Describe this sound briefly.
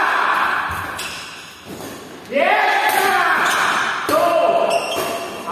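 Badminton play in an indoor sports hall: sharp racket strikes on the shuttlecock, with players and onlookers shouting and calling out loudly between and during rallies.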